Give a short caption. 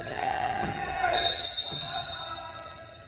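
Indoor volleyball rally on a gym floor: ball strikes, short sneaker squeaks and players' calls.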